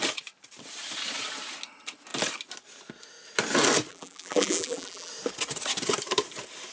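A box cutter slitting the packing tape on a cardboard box, heard as a long swish about half a second in, followed by knocks and scraping as the cardboard flaps are pulled open.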